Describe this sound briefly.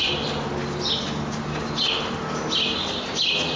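Ratchet wrench on a long extension clicking in short repeated strokes while a spark plug is worked loose or out of its well.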